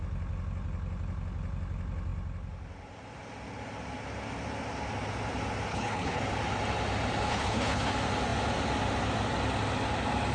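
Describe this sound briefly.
Cog railway locomotive's biodiesel engine running steadily, a loud mechanical drone.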